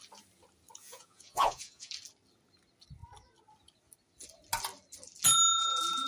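Soft wet chewing and mouth clicks from a wooden chewing stick being chewed to soften it, with a short loud sound about one and a half seconds in. Near the end a click is followed by a bell chime that starts suddenly and rings for about a second.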